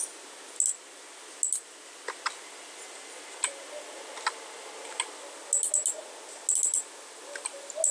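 Computer mouse clicks and keyboard key presses: single and double clicks spaced about a second apart, then quick runs of keystrokes near the end.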